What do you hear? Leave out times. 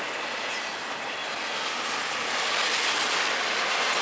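Double-stack container freight cars rolling past at speed, a steady clatter and rumble of wheels on rail.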